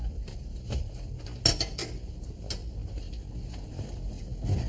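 A few faint, sharp clicks and knocks over quiet room tone. The loudest is a quick double click about one and a half seconds in.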